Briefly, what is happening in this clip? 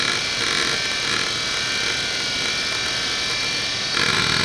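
Conner Peripherals CFS850A 3.5-inch hard drive seeking nonstop under a seek-test program. The head actuator chatters in a rapid, uneven train of clicks over the steady whine of the spinning platters.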